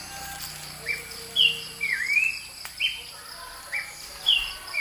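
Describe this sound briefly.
Outdoor bird and insect ambience.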